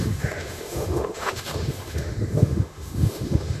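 Landing net being lowered into muddy river water to release a fish: low, irregular rustling with soft knocks and faint water movement.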